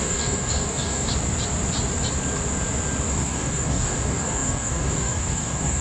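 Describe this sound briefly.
A steady insect chorus droning on one unbroken high pitch, over a low steady rumble.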